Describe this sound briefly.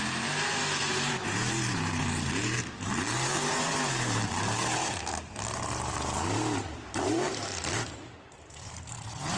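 Mud-bog buggy engines revving hard on launch in several surges, the pitch rising and falling again and again, over the hiss of spinning tyres throwing dirt.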